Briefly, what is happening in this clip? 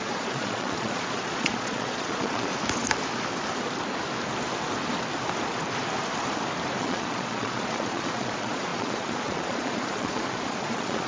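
River water rushing and splashing steadily over boulders in a rocky stream. A few brief faint clicks break through it.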